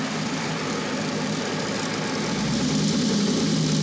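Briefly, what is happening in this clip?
International 6.9L IDI V8 diesel engine running at idle.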